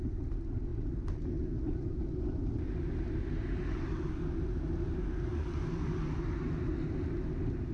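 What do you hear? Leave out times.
Steady wind and road rumble on a GoPro action camera mounted on a bicycle riding at about 25 km/h. Over it, cars pass close by, each a whoosh that swells and fades.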